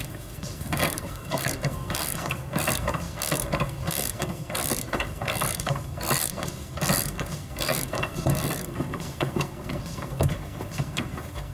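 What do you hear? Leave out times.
Ratchet wrench clicking in quick runs as it turns the 17 mm socket on the lower rear strut mount bolt.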